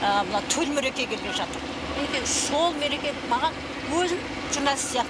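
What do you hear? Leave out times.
A woman talking steadily, over a steady low background hum.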